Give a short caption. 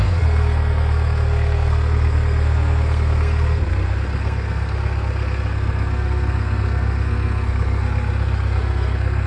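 Traverse Lift telehandler's diesel engine running under load, its speed going up and down as the boom is worked.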